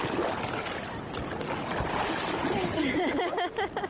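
Sea water splashing and rushing as a woman and a small child plunge under the surface together and come back up. Short voice sounds, gasps or exclamations, come near the end.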